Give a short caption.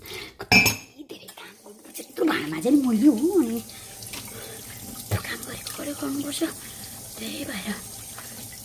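Water running steadily, as from a tap.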